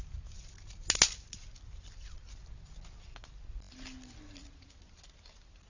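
Dry sticks and bark strips rustling, tearing and snapping as they are handled and laid onto a small, smoking kindling fire, with one loud crack about a second in.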